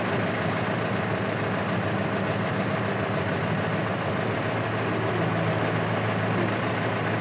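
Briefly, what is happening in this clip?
Balboa Island ferry's engine running steadily, a low drone with a slight swell late on.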